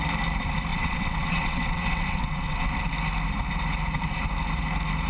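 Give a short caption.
Harley-Davidson Road King motorcycle's V-twin engine running under way over a steady rush of wind and road noise.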